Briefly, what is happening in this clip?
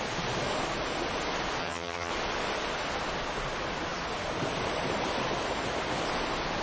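Ocean surf washing onto a beach.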